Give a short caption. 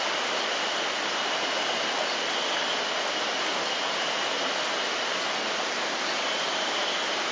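River water flowing past, a steady rush with no break. A faint, thin high tone comes and goes a few times over it.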